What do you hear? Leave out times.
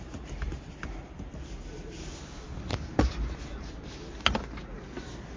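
Handling noise inside a car's cabin.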